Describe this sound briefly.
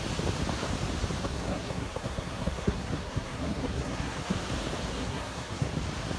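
Small surf waves breaking and washing up a sandy beach.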